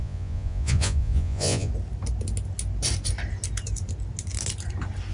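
Small plastic clicks and knocks of craft acrylic paint bottles being picked up and handled, scattered and irregular, the sharpest about one and a half seconds in.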